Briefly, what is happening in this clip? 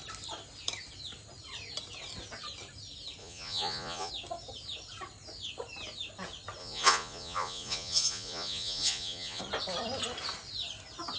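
Domestic chickens clucking as they forage.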